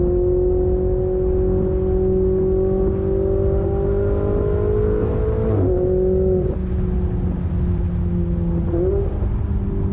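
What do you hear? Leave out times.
Ferrari 488 Spider's twin-turbo V8 through a Capristo straight-pipe exhaust with the muffler and catalytic converters deleted, heard from the open cockpit.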